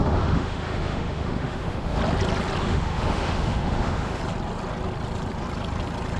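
A small boat's motor running steadily at slow trolling speed, a constant low hum.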